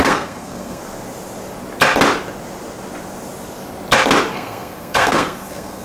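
Pneumatic upholstery staple gun firing four times, each shot a sharp double snap, driving staples through the top of the foam seat into the wooden chair frame.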